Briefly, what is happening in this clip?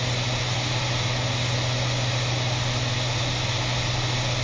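Beriev Be-103's twin piston engines and propellers running steadily in flight: a constant low hum under an even rush of wind.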